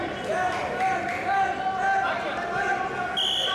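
Several voices shouting over one another in a large, echoing hall, from coaches and spectators. Near the end a referee's whistle gives a sharp, steady blast.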